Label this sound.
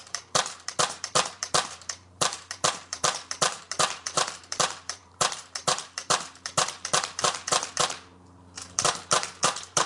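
paintball marker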